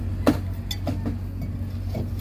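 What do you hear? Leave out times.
Metal clinks and knocks as a brake drum is handled and slid over freshly fitted brake shoes onto the hub.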